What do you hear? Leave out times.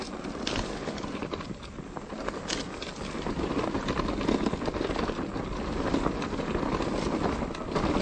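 Enduro mountain bike ridden over a rough trail: tyres running over dirt and stones, with the bike rattling and knocking irregularly as it goes.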